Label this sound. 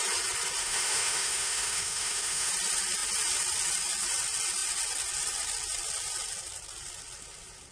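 pouring grain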